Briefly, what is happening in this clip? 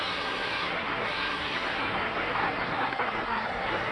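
Onboard audio of a Wizard X220 FPV racing quadcopter diving and flying fast and low.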